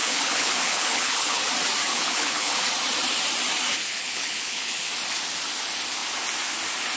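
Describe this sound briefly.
Steady rushing of a small waterfall cascading down a rock channel.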